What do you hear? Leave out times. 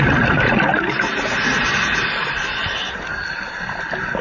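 Scuba diver breathing through a regulator underwater.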